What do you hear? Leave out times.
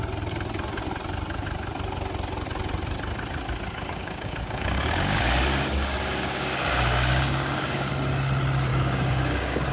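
Diesel tractor engine working under load in deep mud.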